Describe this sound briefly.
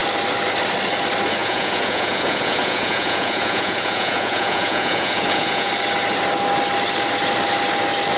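EMD GP9 diesel-electric locomotive's 16-cylinder 567 engine running under load as it moves its freight train along the track.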